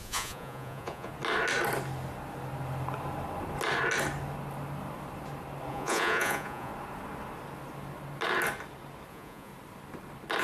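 Sharp mechanical clicks in short clusters, five of them about two seconds apart, over a faint low hum in the middle part.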